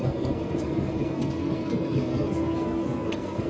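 Passenger train running, heard from inside the carriage: a steady rumble of wheels on rail with an even hum from the train's drive.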